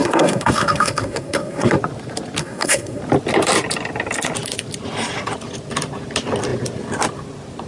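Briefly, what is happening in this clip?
Close handling sounds of wooden popsicle craft sticks and paper on a wooden tabletop: scattered light taps and clicks.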